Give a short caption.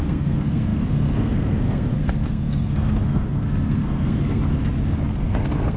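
A boat's outboard motor running steadily at speed, a low even hum, with wind noise on the microphone.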